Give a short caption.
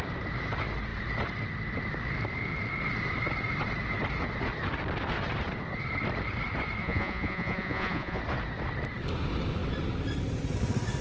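A Suzuki Gixxer SF motorcycle riding in road traffic, with engine, road and wind noise and other vehicles around.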